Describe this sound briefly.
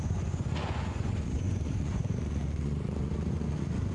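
Riding noise from a moving motorcycle picked up by a phone's clip-on microphone: loud, steady low wind and engine noise with no break.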